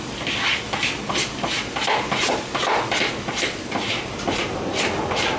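Spatula scraping and tapping in a frying pan of cooking pancakes: a quick series of short scrapes and clicks, about three a second. The two loudest come a little after two and a little before three seconds in.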